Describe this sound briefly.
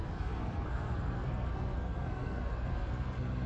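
Freight train of enclosed autorack cars rolling past: a steady rumble of steel wheels on the rails, with faint clicks of the wheels over the track.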